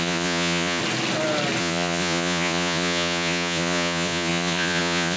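Steady hiss of water running into a large water-park tipping bucket as it fills, before it tips.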